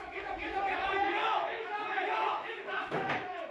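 Several men shouting commands at once, loud and overlapping: officers yelling as they burst into a house in a drug raid.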